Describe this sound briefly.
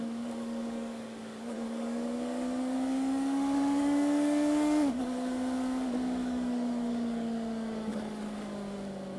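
Honda CB650R's inline-four engine running under way.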